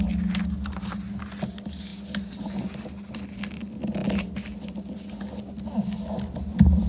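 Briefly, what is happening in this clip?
Paper being handled and folded by hand: irregular rustling, scraping and light taps of the sheets against the tabletop, a little louder a few times, over a steady low hum.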